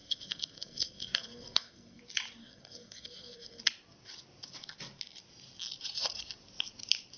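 Plastic blister pack of a CR2032 coin-cell battery being bent, crinkled and torn open by hand to push the battery out: a string of irregular sharp crackles and snaps.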